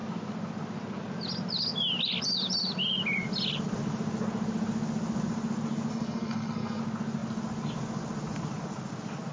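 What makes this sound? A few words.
bird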